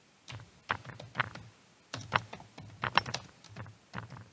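Keystrokes on a computer keyboard typing a file name, in two quick runs with a short pause between them.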